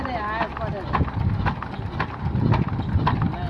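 Old single-cylinder stationary diesel engine turning slowly, with a regular knock about twice a second. Men's voices sound over it, most of all near the start.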